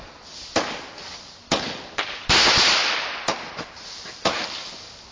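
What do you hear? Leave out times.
Consumer aerial fireworks going off in a continuous series.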